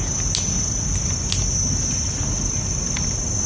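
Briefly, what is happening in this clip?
Steady high-pitched chorus of insects, with a few sharp clicks and knocks of sticks being handled.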